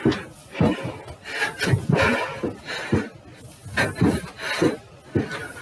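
Feet thudding on a wooden stair step as a man does repeated box jumps onto it: a string of irregular landings and shuffling footfalls.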